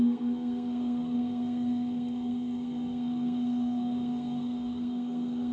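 Solar-powered electric borewell pump motor running with a steady hum, its pitch rising briefly as it comes up to speed at the start and then holding steady.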